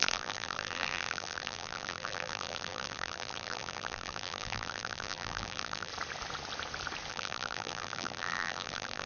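Fish curry simmering in a steel kadai on a gas stove: a steady dense crackle of small bubbles popping.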